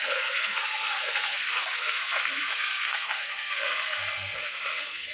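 Moong dal poori deep-frying in hot oil, the oil sizzling steadily around the puffed poori.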